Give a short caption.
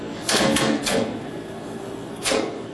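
A horizontal automatic pork slicing machine.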